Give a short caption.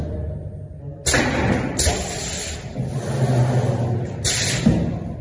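Automatic canvas stretching machine working.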